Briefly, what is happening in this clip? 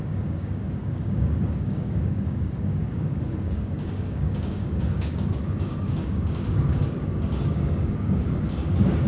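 Commuter train running along the line.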